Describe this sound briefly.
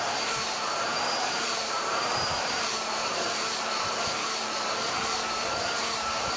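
Handheld hair dryer running steadily on high: a constant rush of blown air with a faint, slightly wavering motor whine.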